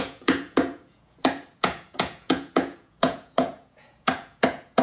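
Repeated sharp knocks on a maple Windsor rocker as its spindles are driven down to seat them in their sockets during dry assembly: about a dozen blows, roughly three a second, with two brief pauses.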